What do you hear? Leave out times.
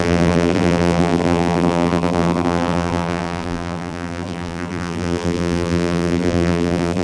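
Ocean surf.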